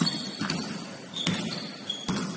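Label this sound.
basketball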